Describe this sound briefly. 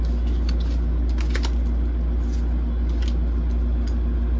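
Tarot cards being handled: small clicks and taps as cards are moved and set down.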